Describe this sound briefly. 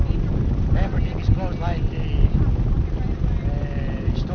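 Steady low rumble of a small motorboat under way, with wind on the microphone, beneath a man talking.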